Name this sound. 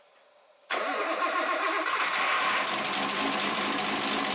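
car engine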